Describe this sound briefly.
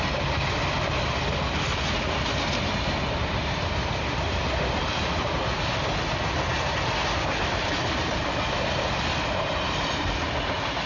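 A passenger train hauled by steam locomotive 3801, an NSW C38-class Pacific, approaches and passes.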